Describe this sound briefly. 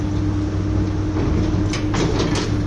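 L&T-Komatsu hydraulic excavator's diesel engine running steadily.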